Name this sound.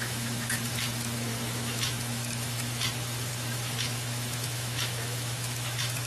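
clock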